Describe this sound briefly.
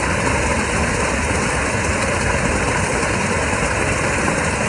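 Swimming-pool filter pump running, a steady, even mechanical noise with no changes in pitch or level, driving the automatic pool cleaner.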